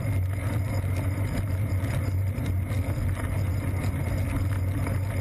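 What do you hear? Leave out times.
Steady low rumble of a bicycle riding over wet pavement, picked up by a GoPro Hero 2 mounted on the seat post: road vibration and wind noise on the camera, without a break or change.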